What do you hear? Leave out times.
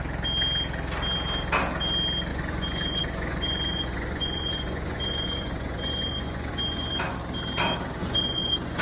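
Komatsu 3-ton forklift reversing while carrying a granite boulder: its reversing alarm beeps in a steady series at one high pitch over the low hum of its engine, which swells now and then. A few sharp knocks break through here and there.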